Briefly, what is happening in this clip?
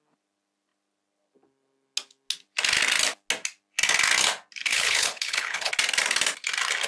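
Small magnetic balls clicking and clattering as strips of them snap onto a sheet of balls: sharp clicks, single and in quick runs, with short pauses between.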